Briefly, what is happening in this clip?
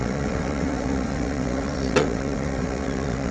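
Machinery engines running steadily: a Caterpillar 312D hydraulic excavator working.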